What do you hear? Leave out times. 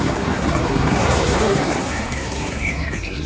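Nature ambience.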